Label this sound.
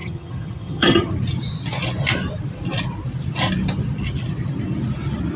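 room tone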